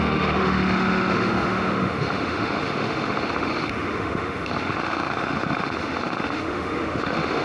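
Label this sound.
motorcycle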